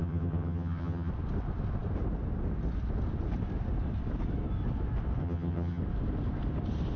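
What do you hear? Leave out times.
Steady wind rush buffeting the microphone of a bike racer's camera at race speed.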